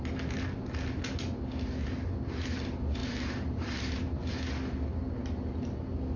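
Plastic HO scale freight car handled on model railroad track: a few small clicks as its plastic wheels are set onto the rails, then a series of short scraping rolls as it is pushed back and forth along the track.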